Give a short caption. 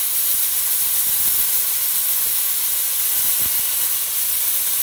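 Plasma cutter torch cutting through steel diamond plate: a loud, steady hiss of the compressed-air plasma arc.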